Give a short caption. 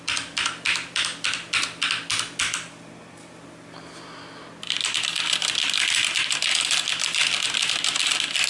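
HyperX Alloy FPS mechanical keyboard with Cherry MX switches, typed on in a keyboard sound test.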